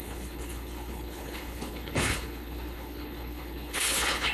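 Handling sounds: a single sharp knock about two seconds in and a short rustle near the end, over a steady low hum.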